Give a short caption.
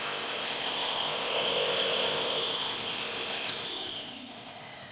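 Numatic Henry Micro HVR200M vacuum cleaner switched on: its motor spins up quickly to a steady whine and runs.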